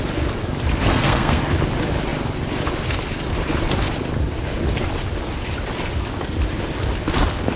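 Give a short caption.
Wind buffeting the microphone in a continuous low rumble while a bicycle rolls over a wet, stony dirt track: the crunch of Panaracer Gravel King SK gravel tyres on stones and mud, with a few sharp clicks where stones are struck.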